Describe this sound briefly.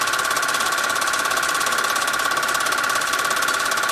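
Home-movie film projector running: a steady mechanical whir with a constant high whine.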